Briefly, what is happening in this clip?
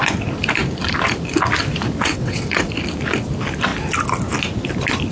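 Close-miked chewing of flaky cronut (croissant-doughnut) pastry, with a steady run of wet mouth clicks and light crunching.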